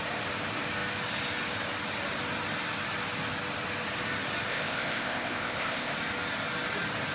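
Steady machinery noise: an even rushing hiss with a faint steady hum, no strokes or rhythm.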